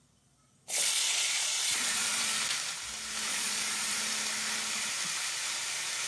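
Chopped bottle gourd and potato pieces sizzling loudly in hot oil in a kadai, a dense frying hiss that starts suddenly about half a second in and holds steady.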